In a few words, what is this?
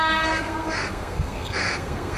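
train horn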